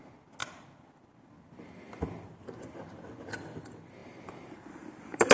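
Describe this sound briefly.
Scattered small metallic clicks and clinks of a lock cylinder and its tools being handled.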